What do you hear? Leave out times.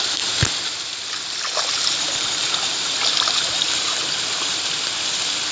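Steady rush of running river water.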